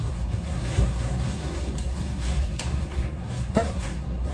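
Bubble wrap crinkling as a wrapped item is handled and lifted out of a cardboard box, with a few light knocks and clicks, the loudest about three and a half seconds in.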